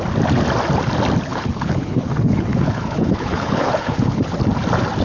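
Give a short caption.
Choppy water rushing and slapping irregularly against the hull of a sailing kayak under way, with wind buffeting the microphone.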